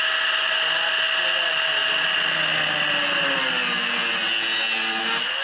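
Angle grinder with a cut-off disc cutting through a thin steel tube: a steady high whine with the hiss of the disc on the metal. The motor's pitch sags under the load through the middle and climbs back near the end as the load eases.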